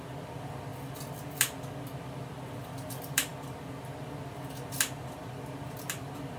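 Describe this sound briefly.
Scissors snipping through the ends of a wig's hair in a blunt cut.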